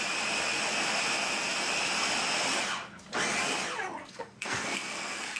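Push-down personal blender running with a high steady whine as it blends an ice-cream milkshake mix. In the second half it cuts out briefly three times, then runs on.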